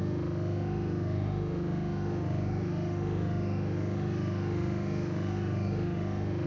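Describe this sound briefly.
Engine of a small motorised outrigger boat running steadily under way.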